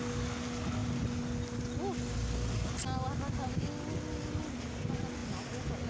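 Street traffic with a bus engine running close by, a steady low hum and rumble, with voices here and there.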